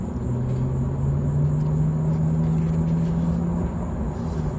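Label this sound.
scissors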